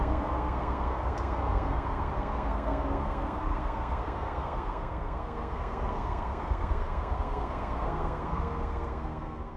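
Steady low rumble of outdoor background noise, fading out near the end.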